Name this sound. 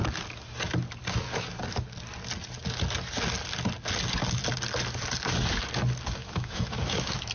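foil bag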